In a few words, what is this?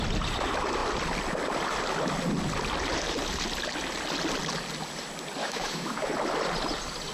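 river water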